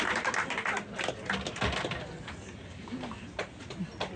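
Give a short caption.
Room noise in a small club between tunes.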